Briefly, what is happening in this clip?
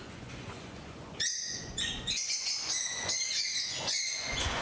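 A flock of peach-faced lovebirds chattering, many birds calling at once in continuous shrill, high chirps.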